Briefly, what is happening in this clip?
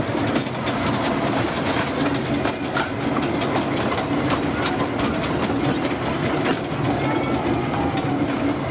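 Narrow gauge train heard from a car riding in it: steel wheels clicking over rail joints over a steady rumble as the train rolls along behind the steam locomotive.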